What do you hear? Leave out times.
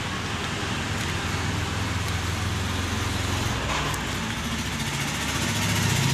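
An engine running steadily with a low hum.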